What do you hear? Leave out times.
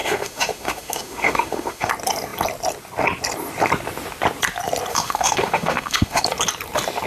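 Close-miked chewing of teeth-shaped gummy candies: a steady run of quick, wet, sticky mouth clicks and smacks as the chewy sweets are worked between the teeth.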